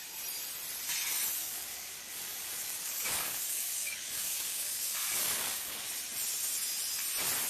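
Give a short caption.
Leapion LF-3015ST 3 kW fiber laser tube cutter cutting a stainless steel round tube: a steady high hiss of assist gas jetting from the cutting head.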